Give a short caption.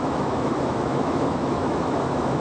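Steady cabin noise of an Embraer ERJ-145 regional jet in flight: the even rush of airflow and its two rear-mounted turbofan engines, with a steady low hum running through it.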